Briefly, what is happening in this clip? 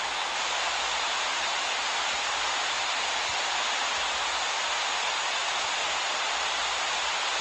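Steady rush of whitewater rapids and a waterfall.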